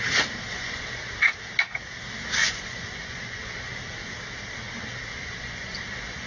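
Steady hiss of a phone recording, with two sharp clicks about one and a half seconds in and two soft breathy swells, one near the start and one about two and a half seconds in.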